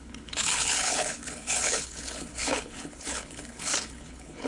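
Crisp crunching of a breaded deep-fried king prawn being bitten and chewed: a long crunch about half a second in, then three shorter, sharper crunches as the chewing goes on.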